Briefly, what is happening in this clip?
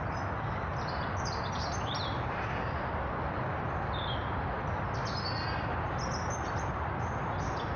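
Birds chirping and twittering: many short, high calls scattered throughout, over a steady background noise.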